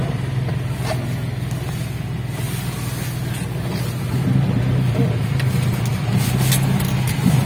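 Car engine running at low speed with a steady low hum and light road noise, heard from inside the cabin, with a few clicks near the end.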